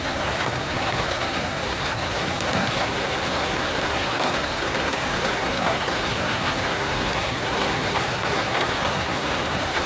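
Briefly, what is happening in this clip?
Heavy rain falling on river water and the trees along its bank, a steady dense hiss with scattered drop taps.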